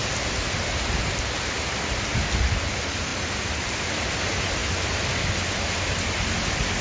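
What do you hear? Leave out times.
Heavy tropical rain pouring steadily onto trees and flooded ground, an even hiss.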